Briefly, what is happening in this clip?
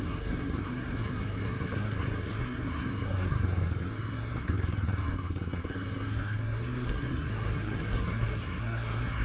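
ATV engine running under way on a dirt trail.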